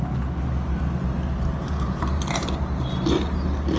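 A person biting into and chewing a crisp nacho chip with guacamole: a few crunches past the middle, over a low steady hum.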